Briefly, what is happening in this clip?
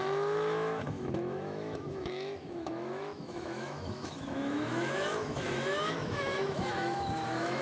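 Racing engines revving hard, their pitch rising and falling again and again.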